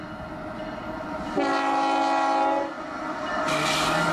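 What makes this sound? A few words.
train horn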